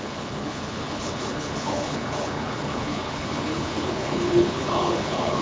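Steady hiss of compressed air from an airbrush, with a few brief high rustles in the first half.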